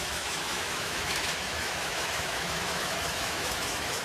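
Lionel O-gauge model trains running on three-rail tubular track: a steady rolling rumble and hiss of wheels and motors.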